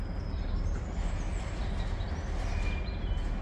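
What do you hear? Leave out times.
Low, steady rumble of an unseen train in the distance.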